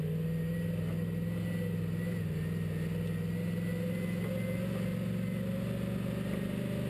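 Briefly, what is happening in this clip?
Off-road vehicle's engine working hard through deep snow.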